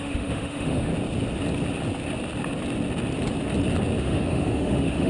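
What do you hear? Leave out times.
Wind rushing over the camera microphone and mountain bike tyres rumbling on a loose dirt trail during a descent.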